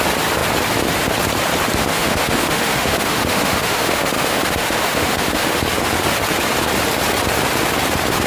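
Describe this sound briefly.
Heavy rain falling steadily on forest vegetation, an even, unbroken downpour.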